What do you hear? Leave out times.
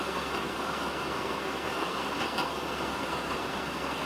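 Railroad motorcar running steadily along the track: constant engine and rolling-wheel noise, broken by a few sharp clicks.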